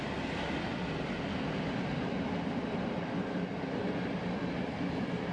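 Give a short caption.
Freight train of coal hopper wagons passing close by: a steady, loud running noise of wheels on the rails.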